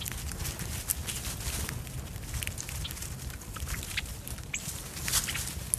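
Small birds feeding on seed in a stone bowl: many quick, irregular small ticks and clicks as they peck and shuffle among the seed, over a faint low outdoor rumble.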